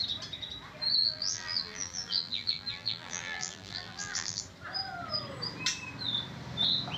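White-eye (pleci) singing a fast, varied run of high chirps, short whistles and twittering notes, loud and continuous.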